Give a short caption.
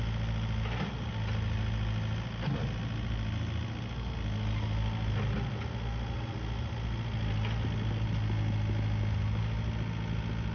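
Hitachi Zaxis mini excavator's diesel engine running steadily.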